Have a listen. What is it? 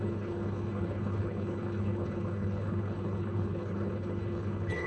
Sound effects > Objects / House appliances
DOORAppl BEEPAppl MACHAppl Microwave Oven
Operating a domestic microwave oven. Open and clos the door, set the timer, start it, wait till the timer ended the open the door once more. Recorded with a Zoom H6e and processed in Reaper.
cooking, kitchen, timer, opening, door